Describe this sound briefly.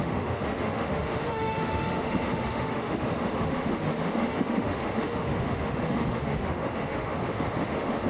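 Passenger train running at speed, heard from an open coach doorway: a steady noise of wheels on rails mixed with wind.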